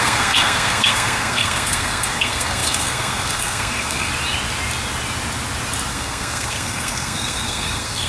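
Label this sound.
chipmunk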